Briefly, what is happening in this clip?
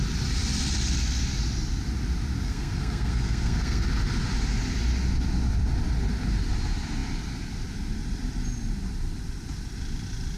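Street traffic passing.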